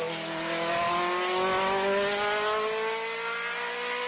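Hill-climb racing prototype's engine accelerating hard: a quick drop in pitch at a gear change right at the start, then one long steady rise in pitch as it pulls through the next gear.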